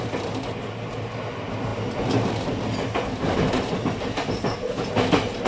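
JR West 223 series 2500 subseries electric train running on the rails, with a steady low running hum and a few sharp clicks of the wheels over rail joints in the second half.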